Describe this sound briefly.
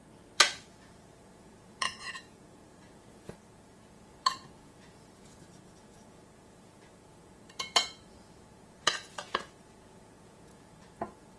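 Slices of hard tofu frying in a stainless steel pan.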